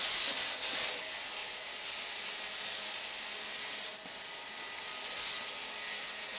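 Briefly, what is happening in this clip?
Hot-water extraction carpet-cleaning wand spraying hot water and sucking it back up.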